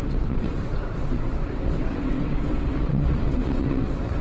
from Hsinchu Station to Zhubei Station, Sony PCM D50 + Soundman OKM II